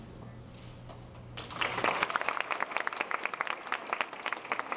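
An audience breaks into applause about one and a half seconds in, after a short quiet pause. Many separate claps run on steadily.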